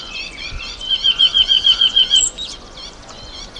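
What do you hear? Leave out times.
Yunnan nuthatch calling.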